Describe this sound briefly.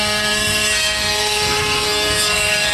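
Small engine of a radio-controlled model airplane running at steady throttle, holding one even pitch.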